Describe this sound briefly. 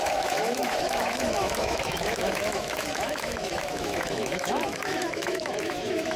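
Football crowd cheering and shouting at a goal, with scattered clapping.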